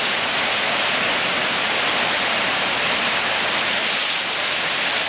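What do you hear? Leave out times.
Fast river water rushing over the Eisbach's standing surf wave: a steady, unbroken hiss of churning whitewater.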